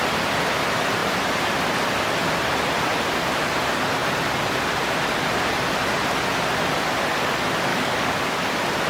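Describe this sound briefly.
Heavy rain falling steadily on leafy garden plants and grass: a dense, even hiss.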